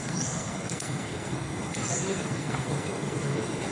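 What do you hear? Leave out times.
Outdoor ambience: a steady background hiss, with several short, high, rising chirps and three sharp clicks.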